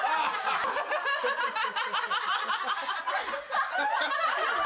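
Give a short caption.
A group of young people laughing hard together, many voices overlapping in a continuous loud fit of laughter.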